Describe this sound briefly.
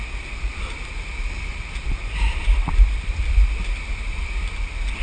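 A rappeller working down a rock face.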